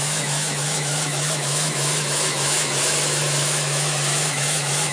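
International Harvester farm tractor's diesel engine running flat out at a steady high pitch under full load, pulling a weight-transfer sled.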